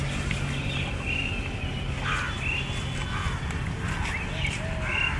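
Crows cawing several times, starting about one and a half seconds in, over a faint outdoor hum.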